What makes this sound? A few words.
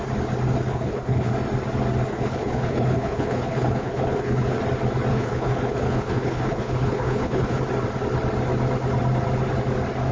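crane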